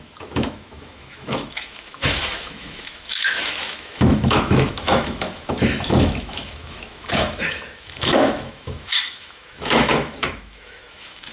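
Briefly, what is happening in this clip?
Handling noise from PEX repiping work: plastic tubing knocking and scraping against wooden studs and drywall, and hand tools picked up and set down, in irregular clicks, knocks and rustling scrapes.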